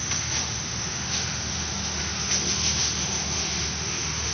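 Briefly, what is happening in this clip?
Steady low engine hum, like a running vehicle, under a steady high hiss, with a few faint short clicks.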